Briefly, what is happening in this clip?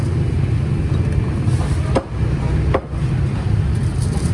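A motor vehicle's engine running steadily close by, a low rumble, with five sharp knocks spread through it from a cleaver and chopped roast pork being handled on aluminium foil.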